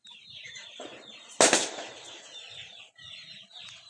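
Chickens clucking, with short high calls repeating throughout, and one sudden loud burst of noise about one and a half seconds in that fades over half a second.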